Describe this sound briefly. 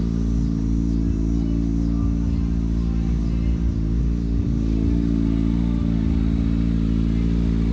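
Motorcycle engine running steadily, holding one constant pitch.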